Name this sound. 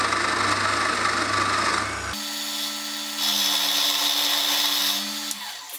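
power tool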